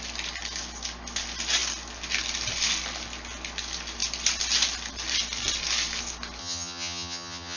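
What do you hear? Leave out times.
Bowman Chrome baseball card packs being opened and the cards handled: wrappers crinkling and stiff cards rustling, sliding and clicking against each other in quick, irregular scrapes.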